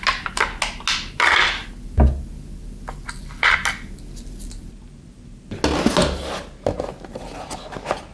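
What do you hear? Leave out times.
Sharp plastic clicks and knocks as a Dyson Hair screw tool is taken apart by hand: its red catch is released and the neck assembly pulled off.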